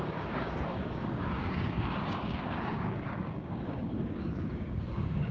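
F-16 fighter jet's engine noise as it flies a slow, nose-high high-alpha pass: a loud, steady rushing roar that swells a little in the middle.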